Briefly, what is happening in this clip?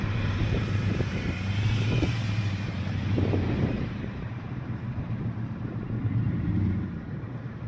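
Truck engines idling with a steady low hum.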